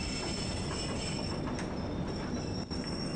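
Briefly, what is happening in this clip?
Passenger train braking into a station: a steady high-pitched squeal of wheels and brakes over the rumble of the rolling train.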